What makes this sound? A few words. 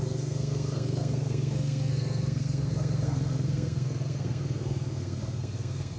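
engine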